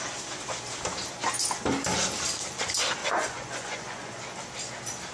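A puppy whimpering and giving short yips while pushing through a plastic dog-door flap, with clacks and scrapes from the flap. The calls and knocks bunch up from about one to three seconds in.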